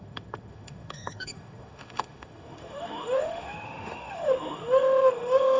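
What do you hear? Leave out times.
Scratch-built 1/10 scale RC Volvo EC300D excavator working its arm.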